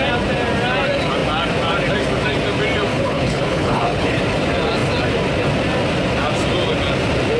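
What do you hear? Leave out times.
Loud, steady drone of a skydiving jump plane's engine and airflow inside the cabin during the climb.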